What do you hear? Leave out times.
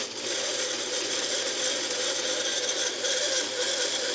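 Taig lathe parting off a steel bar with a spring parting-off tool: the spindle runs under a heavy cut with a harsh, rattling cutting noise.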